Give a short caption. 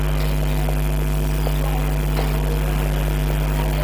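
Steady electrical mains hum, low and even. Faint, brief scratches of a marker writing on the board sound over it.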